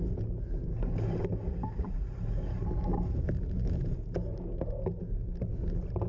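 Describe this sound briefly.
Steady rumble of wind and rough ground on a camera riding with a cyclocross bike, with many small rattling clicks scattered throughout.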